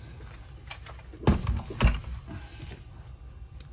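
Two knocks about half a second apart, a cordless reciprocating saw fitted with a speed clamp being set down on the workbench, with a few light handling clicks as the small paint bottle is picked up.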